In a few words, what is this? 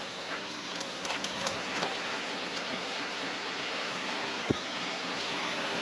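stream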